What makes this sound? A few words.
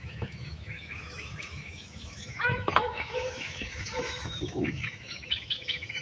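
bird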